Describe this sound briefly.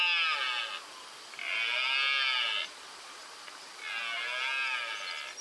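Red deer stag roaring: four long, hoarse roars, each rising and falling in pitch.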